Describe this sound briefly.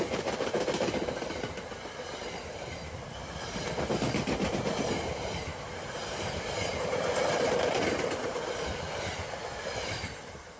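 NJ Transit passenger train hauled by F40PH-2CAT diesel 4119 passing close at speed. Wheels clack over the rail joints.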